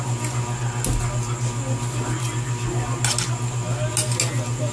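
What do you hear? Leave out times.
Spoon and fork clicking a few times against a plate while eating noodles, over a steady low hum with a regular pulse.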